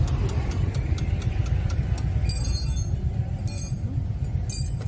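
A steady low engine rumble, with quick regular ticking in the first second and a half and three short harsh rasps in the second half.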